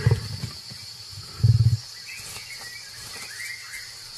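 A tiger gives two low growls, the first right at the start and a louder, shorter one about one and a half seconds in. Birds chirp now and then over a steady insect drone.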